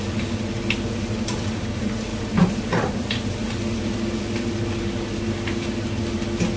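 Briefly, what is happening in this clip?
Pork belly and garlic chive flowers sizzling in a nonstick wok as a nylon spatula stirs and turns them, with irregular clicks and scrapes of the spatula against the pan. A steady low hum runs underneath.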